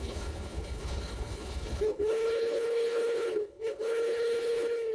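Steam locomotive rolling along with a low rumble of wheels on track, then its whistle blows from about two seconds in, several notes sounding together: a short blast, a brief break, then a longer blast, loud from inside the cab.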